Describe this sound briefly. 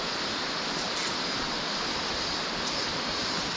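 Steady rushing of a mountain river in the gorge below, a continuous even noise with a faint high hiss and a few light knocks.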